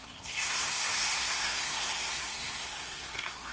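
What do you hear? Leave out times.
Batter hitting hot oil in a cast-iron bánh khọt pan, sizzling.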